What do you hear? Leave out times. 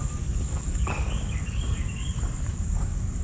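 Steady high-pitched insect chorus.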